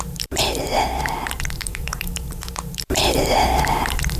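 Wet tongue and mouth clicks, licks and smacks made close to a microphone, with a breathy whisper-like hiss. The same short stretch repeats, cut off abruptly about half a second in and again about three seconds in.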